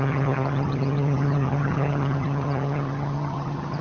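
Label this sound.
engine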